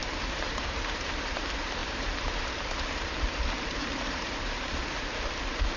Walking Festival of Sound
13 October 2019
Beech Trees, rain. Walking underneath trees. Inside a hollow tree. aeroplane overhead.
North East England, England, United Kingdom, 13 October 2019, 15:20